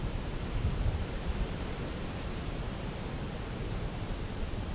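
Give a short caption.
Ocean surf churning and breaking in a narrow rock chasm, a steady wash of noise, with wind buffeting the microphone.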